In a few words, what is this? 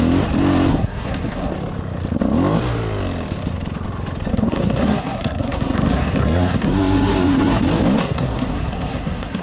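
motorcycle engine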